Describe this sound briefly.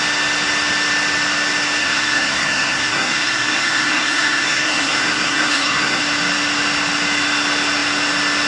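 Electric air pump switched on.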